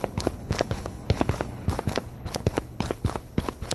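Footsteps: a run of faint, quick, uneven steps, about three or four a second.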